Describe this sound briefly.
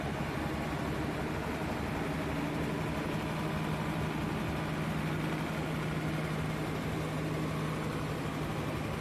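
Isuzu 6HH1 inline-six diesel engine running steadily on a test run, driving a screw vacuum pump.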